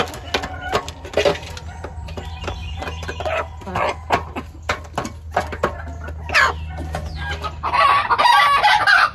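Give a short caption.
Flock of Bengal fowl, grey junglefowl × domestic chicken hybrids, clucking and calling. The first stretch is quieter with scattered light clicks.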